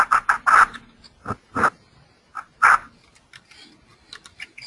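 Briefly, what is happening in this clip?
Irregular scratching and crackling noises close to the microphone, coming in short clusters.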